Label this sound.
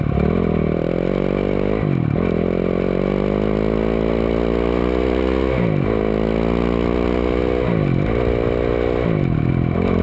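ATV engine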